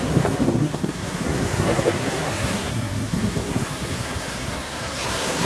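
Surf breaking and washing up onto a sandy beach, a steady rushing, with wind buffeting the phone's microphone.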